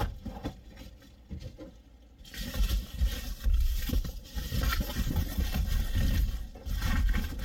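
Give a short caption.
Reflective window covers being handled and pressed into a car's rear windows: crinkling and scraping with light knocks.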